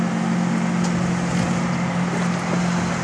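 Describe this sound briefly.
A car engine idling steadily, a low even hum.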